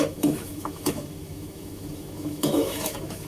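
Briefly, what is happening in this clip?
A metal spoon knocking and scraping against a small saucepan while stirring palm-sugar syrup as it heats on the stove: irregular sharp clinks, about nine in all.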